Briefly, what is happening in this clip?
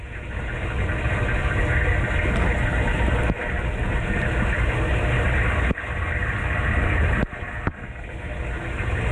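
Kenmore dishwasher in its wash phase with the upper spray arm running: water jets splash over the dishes and onto the camera over the steady hum of the pump. The sound cuts out suddenly several times and swells back each time.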